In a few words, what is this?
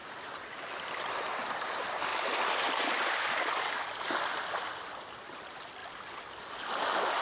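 river water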